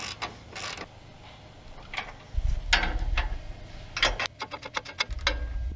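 Fine-tooth hand ratchet clicking in short strokes as bolts are tightened, with a quick run of rapid clicks about four and a half seconds in. A low rumble comes and goes underneath.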